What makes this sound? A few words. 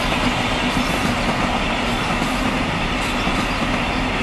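passenger train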